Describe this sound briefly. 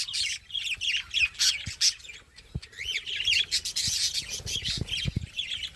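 Budgerigars chattering and warbling.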